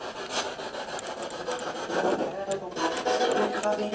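Spirit box sweeping through radio stations: rasping static broken by clicks and choppy fragments of voices, which the investigators hear as a man saying "I don't have em... something's coming".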